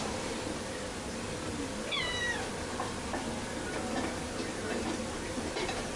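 A cat meows once, briefly and with a falling pitch, about two seconds in. There are faint scattered clicks of small parts being handled, with one sharper click near the end.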